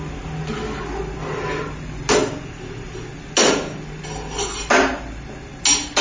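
Metal spoon clinking against a steel saucepan while stirring: about half a dozen sharp clinks at uneven intervals, the first about two seconds in.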